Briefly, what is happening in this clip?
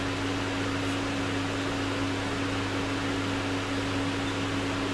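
A steady machine-like hum with one constant tone and an even hiss, unchanging throughout, with no handling clicks or knocks.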